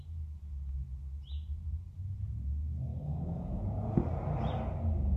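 Low steady rumble with a few short, high chirps, and a rushing noise that builds from a little past halfway.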